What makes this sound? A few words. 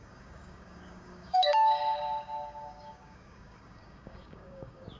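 rooster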